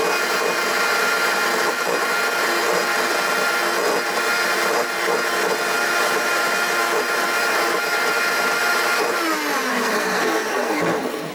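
Blendtec high-powered blender running at full speed, grinding dried coconut pulp into a fine flour. About nine seconds in, the motor begins to wind down, its pitch falling until it stops near the end.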